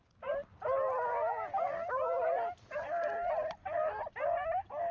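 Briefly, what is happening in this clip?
A pack of rabbit-hunting hounds baying and howling together in full cry as they run a rabbit's track, many voices overlapping without a break.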